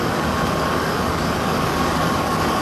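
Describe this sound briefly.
Machinery running steadily at a constant speed: an engine driving a Bear Cat 1260 feed grinder.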